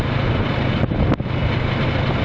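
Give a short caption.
Kawasaki Versys 650 motorcycle's parallel-twin engine running steadily under way, with wind rushing over the microphone. A few brief knocks cut through.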